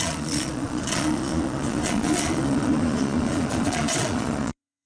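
Wood chisel paring out a drilled slot in a wooden mast: a string of short, sharp scraping cuts into the wood, with a sharper knock a little after four seconds in, over a steady low hum. The sound cuts off near the end.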